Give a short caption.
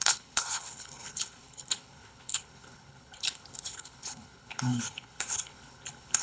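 Metal cutlery clinking and scraping against a bowl as someone eats rice from it: many short clicks.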